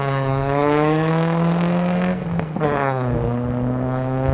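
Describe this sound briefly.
Car engine held at high revs as the car slides sideways through a wet corner while drifting.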